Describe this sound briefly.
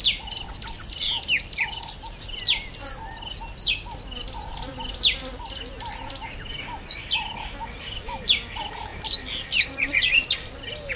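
Bush chorus: a steady high insect trill with many short, falling chirps scattered throughout.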